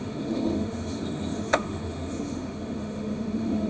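Honeybees humming steadily from an open hive, a calm colony, with faint bird chirps and a single sharp click a little before halfway.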